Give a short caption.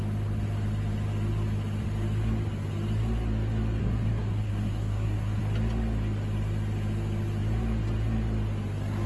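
Volvo EC18C mini excavator's diesel engine running steadily while the boom and arm are worked and the upper structure slews.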